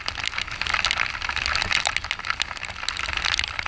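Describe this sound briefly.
Heavy rain striking the camera up close while riding a motorcycle: a dense, irregular crackle of raindrop hits over a steady low rumble.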